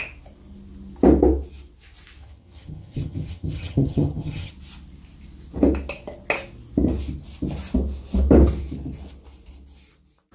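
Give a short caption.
Hammer blows on wood, in several irregular groups.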